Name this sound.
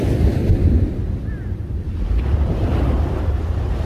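ocean waves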